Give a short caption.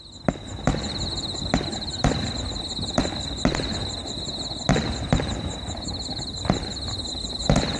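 Aerial firework shells bursting overhead in a rapid, irregular series of sharp bangs, some thirty in all, over a low rumble.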